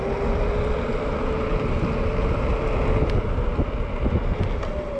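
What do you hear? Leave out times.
TurboAnt V8 electric scooter's 450-watt motor whining as it picks up speed.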